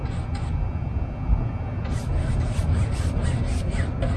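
A brush being worked against aircraft covering fabric over plywood, pressing glue down through the weave. It makes a series of short strokes, most of them in the second half, over a steady low hum.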